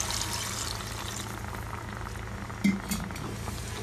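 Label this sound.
cooking pan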